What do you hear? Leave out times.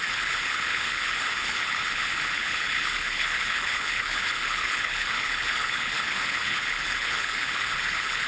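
Steady, even rushing hiss of airflow past a wing-mounted camera on a Pipistrel Virus Short Wing light aircraft in flight; no engine note stands out.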